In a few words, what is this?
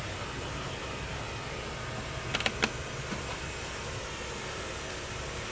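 background rumble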